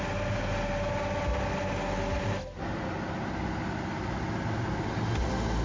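Heavy construction machinery running: a steady engine and rolling-machine noise with a low rumble. It breaks off briefly about three seconds in and gives way to another machine's heavier rumble.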